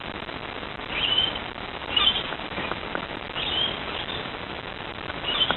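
Birds calling over a steady background hiss: about four short, high chirps spaced a second or two apart.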